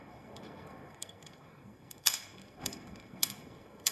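A rapid fire series from a .22 Short sport pistol: four sharp shots in quick succession, about 0.6 s apart, starting about two seconds in. The first shot is the loudest.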